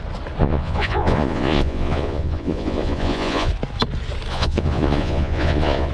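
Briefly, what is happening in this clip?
Snowboard riding down a groomed run: the board's edges scraping and chattering on packed snow, with wind buffeting the microphone of a body-worn action camera. Several sharp knocks stand out from the steady rush.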